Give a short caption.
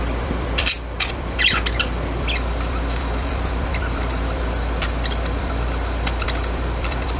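Budgerigar giving short, scattered chirps.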